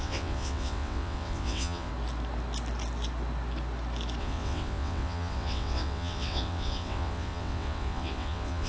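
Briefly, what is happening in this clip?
Close-up mukbang eating sounds: a mouth chewing and sucking in stir-fried instant noodles (Pancit Canton) from chopsticks, with many small wet clicks over a steady low hum.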